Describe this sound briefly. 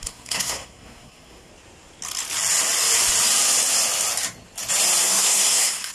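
Knitting machine carriage pushed back and forth across the metal needle bed, knitting rows. It comes in several passes, each a loud, even rush of noise, with short pauses between.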